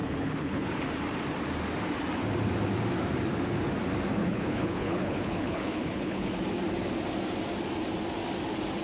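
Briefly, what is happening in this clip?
Cruise boat's engine running steadily at speed, a constant drone with the rush of churned water and wake beneath it.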